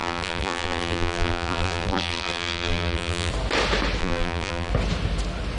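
Scattered sharp knocks of a tennis ball, about half a dozen at uneven intervals, each with a short echo in an indoor tennis hall.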